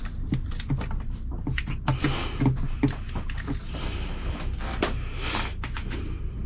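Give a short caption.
Hands refitting car parts around the washer reservoir: irregular clicks, taps and brief rustles over a low steady hum.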